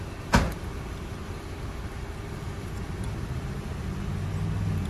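Steady low rumble of a car heard from inside the cabin, with a single sharp click about half a second in. Toward the end a low hum grows louder.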